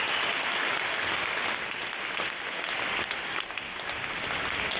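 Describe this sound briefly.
Concert audience applauding: dense, steady clapping from a large crowd.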